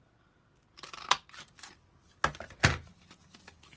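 A handheld paper punch pressed twice through red cardstock: two loud sharp clunks close together, after a rustle of card being slid into position. A lighter click and paper handling follow near the end.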